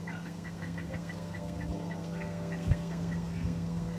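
A bird calling faintly: a rapid run of short high chirps, about five a second, over a steady low hum.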